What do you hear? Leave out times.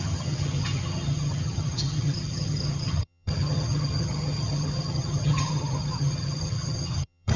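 Steady low background rumble with a faint, steady high-pitched whine, cut by two brief dead silences.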